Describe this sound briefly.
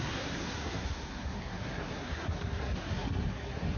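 Ocean surf washing onto a sandy beach, with wind gusting on the microphone in low rumbles.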